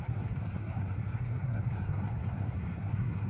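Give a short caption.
GM 6.2-litre V8 diesel engine idling steadily, heard through its vertical exhaust stack.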